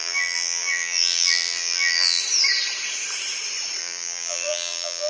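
Birds and insects calling: a short chirp repeated about twice a second, with several higher falling whistles over it.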